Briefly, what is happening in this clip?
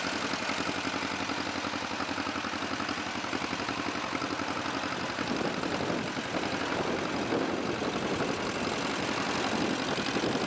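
1955 John Deere 40's two-cylinder engine idling steadily.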